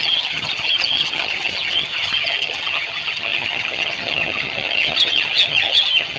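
Small birds chirping over and over in short, quick, falling notes, busier in the last couple of seconds, over a steady background of trickling stream water.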